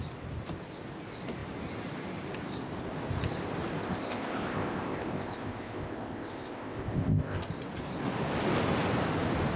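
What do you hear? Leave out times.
Bonsai pruning scissors snipping shoots on an elm bonsai: a dozen or so short, sharp clicks at irregular intervals, with rustling of the small-leaved foliage. Birds chirp faintly in the background.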